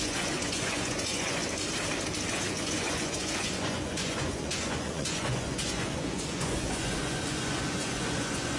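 Matchstick-making machinery running with a dense, steady clatter of many quick ticks. A steady high tone comes in about three-quarters of the way through.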